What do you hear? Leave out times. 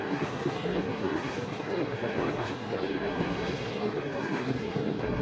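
Freight train of loaded tank cars rolling past at close range, steel wheels clattering over the rail joints with a steady tone above the rumble.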